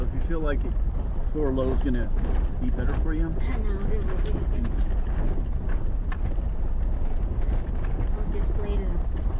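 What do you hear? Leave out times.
Four-wheel-drive vehicle driving over a loose gravel road: steady engine and tyre noise with a heavy low rumble and constant small rattles and knocks from the stones.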